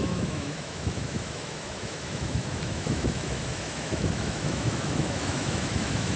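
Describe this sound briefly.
Choppy sea waves washing over a rocky shore and sandy shallows, with wind buffeting the microphone.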